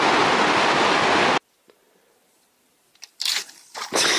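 Whitewater river rapids rushing loudly, cut off abruptly about one and a half seconds in. Then near silence, broken near the end by two short, loud bursts of noise.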